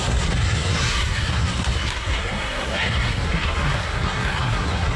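Wind rushing over a moving camera's microphone, a steady low rumble, with a few faint clicks.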